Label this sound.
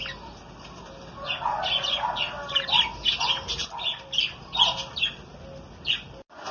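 budgerigar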